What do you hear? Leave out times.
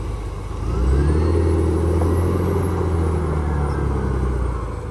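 CAT D7R crawler bulldozer's diesel engine working under load as the blade pushes into earth and brush.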